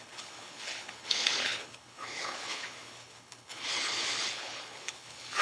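A man breathing while holding a stretch: a few soft breaths, then a loud, rushing exhale near the end with a whistling note that falls in pitch.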